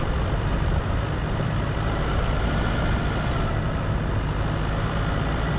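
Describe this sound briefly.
Nissan Navara D22's 2.5-litre common-rail four-cylinder turbo-diesel engine running steadily as the ute drives through soft sand, heard from outside beside the front wheel. Its note rises and falls a little with the revs.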